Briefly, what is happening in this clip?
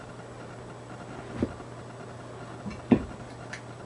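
Ratchet tie-down strap being handled: scattered knocks and clatters of the metal ratchet buckle and the webbing against the tire and floor.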